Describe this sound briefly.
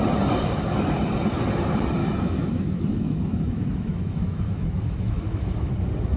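Twin-engine regional jet's turbofan engines running at takeoff power through the takeoff roll and departure, a loud steady engine noise with a faint whine on top.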